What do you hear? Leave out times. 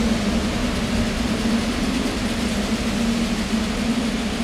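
R44 subway train standing at the platform, its onboard equipment giving a steady, unchanging low hum.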